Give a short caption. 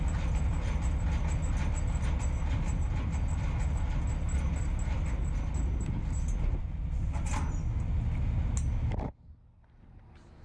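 Semi-trailer landing gear being cranked by hand: a few knocks.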